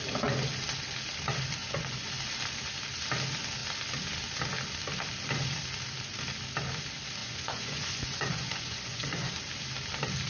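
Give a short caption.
Cubes of roast pork sizzling in hot oil in a nonstick frying pan, with a steady hiss. A spatula clacks and scrapes against the pan at irregular moments as it stirs.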